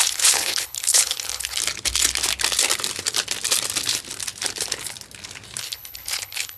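Wrapper of a Panini Prizm trading-card pack crinkling and tearing open in quick, irregular crackles.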